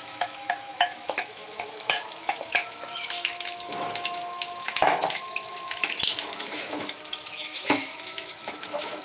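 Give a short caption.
Beaten egg and soya chunk mixture sizzling in hot oil in a non-stick frying pan, just poured in to fry. A wooden spatula scrapes and taps against the pan many times as the mixture is spread.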